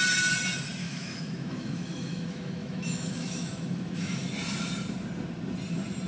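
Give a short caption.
Double-stack container freight train rolling past, its wheels making a steady rumble on the rails. Short high-pitched metal squeals from the wheels break in now and then.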